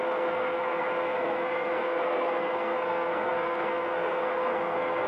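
Clausing Boravia SUS63 engine lathe running under power, its spindle and large chuck turning at a steady speed, giving a steady whine over a mechanical hum.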